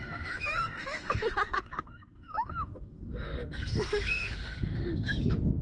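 A flock of gulls calling, many short overlapping cries at once, as the birds wheel about looking for food. A few sharp knocks come between one and two seconds in, and there is a brief lull a little after two seconds.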